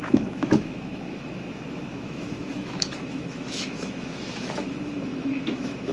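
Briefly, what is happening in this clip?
Utility knife and small scissors being handled and used to cut laces and tags on a pair of sneakers.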